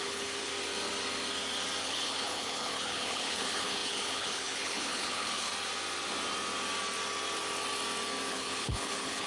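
Stanley SXPW22E electric pressure washer running steadily, its lance spraying foam from the foam bottle onto a car's bodywork: a constant spray hiss over a steady motor hum. Two short sharp knocks near the end.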